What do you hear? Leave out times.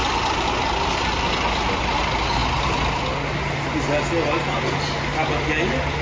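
Diesel coach bus engines running at low speed in a bus yard.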